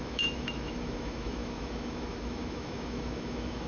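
Metal tweezers clinking against the inside of a glass jar of liquid flux: one sharp clink about half a second in and a fainter one just after, then faint room tone.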